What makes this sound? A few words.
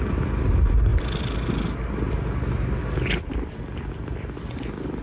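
cat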